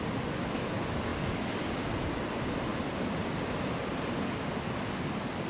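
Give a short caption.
Ocean surf: a steady, even roar of breaking waves, with no single crash standing out.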